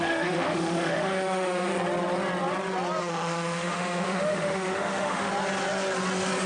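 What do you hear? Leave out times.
Several Pony Stock race cars' four-cylinder engines running hard together, their pitch wavering up and down as they rev and lift around the track.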